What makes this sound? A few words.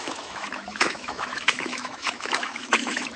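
creek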